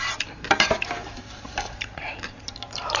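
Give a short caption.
Close-miked slurping of spicy ramyeon broth from a spoon.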